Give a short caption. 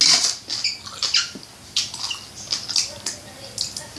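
Close-miked eating sounds: slurping spoonfuls of spicy papaya-salad broth and chewing, heard as short separate bursts.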